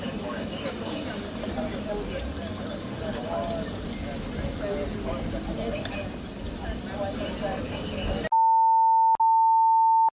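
Muffled body-camera background noise with faint, indistinct voices. Near the end it gives way to a steady high-pitched censor bleep, one pure tone that breaks off once for an instant, with all other sound muted beneath it.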